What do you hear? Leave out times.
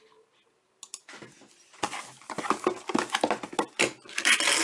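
Trading card packs being torn open.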